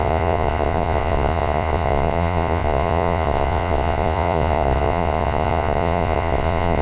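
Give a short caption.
Steady running noise of a local passenger train, heard from inside the carriage as it travels through a tunnel.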